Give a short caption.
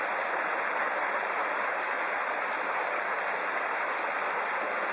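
Several streams of water pouring from spouts in a stone wall and splashing onto the stone ground below: a steady, unbroken rush of falling water.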